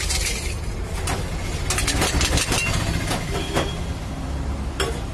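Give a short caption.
Rapid metallic clinking and rattling of a steel tumbler, glasses and ice being handled while a mojito is mixed.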